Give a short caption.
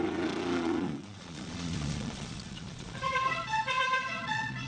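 Lifted pickup truck's engine revving hard as it ploughs through a deep mud hole, its pitch rising and falling again and again as the driver works the throttle.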